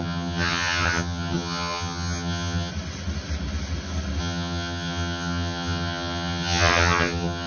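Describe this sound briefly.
Cylinder vacuum cleaner running steadily, its nozzle drawing at long doll hair.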